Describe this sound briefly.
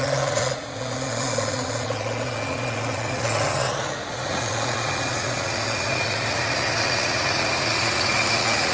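Landini 12500 tractor's Perkins six-cylinder diesel engine running steadily under load while pulling a two-furrow reversible plough deep through wet soil.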